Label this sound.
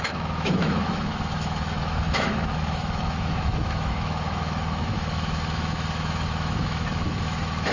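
sawmill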